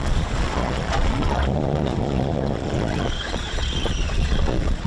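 Wind buffeting the microphone over choppy open water, with water slapping against a small boat and a few light knocks.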